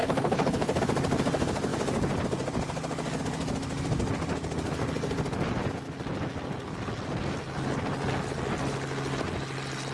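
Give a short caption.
Robinson R44 helicopter running at close range, its piston engine humming steadily under the fast, even chop of the main rotor as it lifts off the pad.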